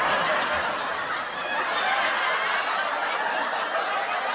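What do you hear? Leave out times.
A laugh track: a crowd of people laughing and chuckling in a dense, continuous wash.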